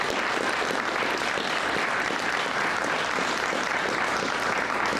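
An audience applauding: many people clapping in a dense, steady patter.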